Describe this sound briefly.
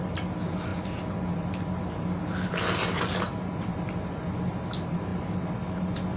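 Close-up mouth sounds of people eating juicy watermelon.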